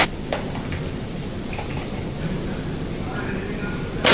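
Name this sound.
plastic bag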